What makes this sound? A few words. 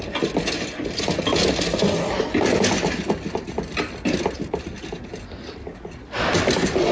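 heater grille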